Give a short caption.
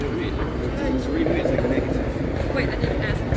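City street traffic.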